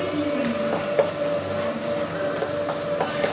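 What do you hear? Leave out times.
Metal fork whisking wheat flour into carrot juice in a stainless steel bowl, the tines clicking and scraping against the bowl in quick, irregular strokes as the lumps are beaten out.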